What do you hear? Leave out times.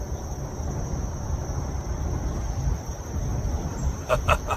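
Steady high drone of insects over a low rumble.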